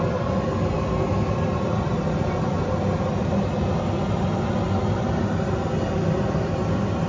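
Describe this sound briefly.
Fish deep-frying in a wide, shallow pan of oil: a steady sizzle over a constant low rumble.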